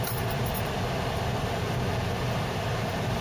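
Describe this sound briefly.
Steady road noise heard inside a moving car: engine and tyres running on a wet, snow-covered street.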